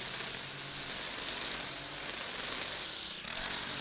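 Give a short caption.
Stihl FS 190 R two-stroke string trimmer running at speed while trimming weeds.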